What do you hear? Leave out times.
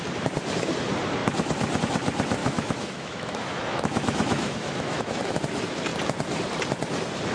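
Machine guns firing full-auto: rapid strings of shots, overlapping and nearly unbroken, with brief gaps between bursts in places.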